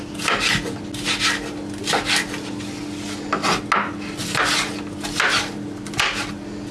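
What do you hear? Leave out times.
Kitchen knife dicing a red pepper on a wooden cutting board: uneven knocks of the blade cutting through onto the wood, a few of them sharper.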